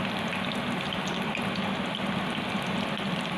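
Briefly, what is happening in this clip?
Battered cauliflower florets deep-frying in hot oil: a steady sizzle with scattered sharp pops and crackles.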